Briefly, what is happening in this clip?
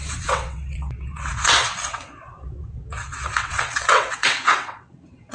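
Kitchen knife chopping beetroot into cubes on a wooden chopping board, the blade knocking sharply on the wood.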